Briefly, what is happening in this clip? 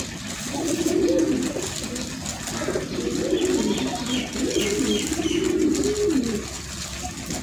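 A flock of domestic high-flying pigeons cooing, many low, wavering coos repeating and overlapping one another without a break.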